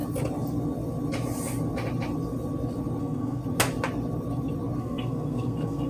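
A person chewing food with the mouth closed, making soft wet mouth clicks over a steady room hum, with one sharper click about three and a half seconds in.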